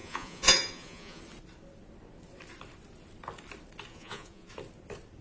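A steel spoon clinks once against a steel bowl about half a second in. Then come faint soft rustles and light ticks of a hand mixing ragi flour and curd in a bowl.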